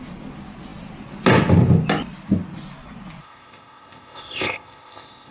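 A large papaya being handled on a woven bamboo tray as it is cut: a sudden loud knock about one and a half seconds in, a few smaller knocks after it, then a short scraping hiss a little past four seconds.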